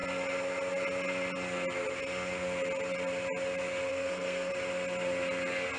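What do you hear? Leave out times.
Defu 368A key cutting machine running steadily, its electric motor spinning the rotary cutter as it mills a duplicate key blade, with a constant hum under a gritty grinding noise.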